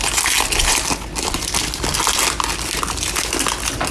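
Foil wrapper of a Panini Chronicles football card pack being torn open and crinkled by hand: an irregular run of crinkles and rustles.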